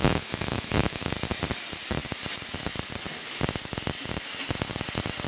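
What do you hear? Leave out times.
Robotic arc welders on an auto rickshaw frame, the welding arcs crackling and spitting.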